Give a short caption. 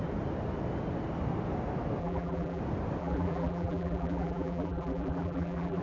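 Strong mountain wind blowing steadily: an even, dense rush of noise without pauses.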